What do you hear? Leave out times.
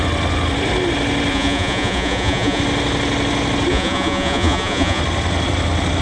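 A small boat's engine running steadily, driving the hydraulic winches that haul in Danish seine ropes. Its note steps down and back up a few times while the low hum swells and eases.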